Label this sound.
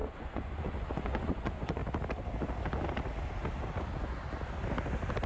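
wind noise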